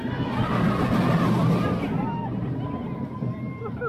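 Steel roller coaster train running along its track, a steady rumble mixed with wind on the camera microphone, which swells in the first two seconds and then eases.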